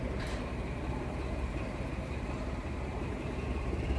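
Train running along the line: a steady rumble that swells a little near the end.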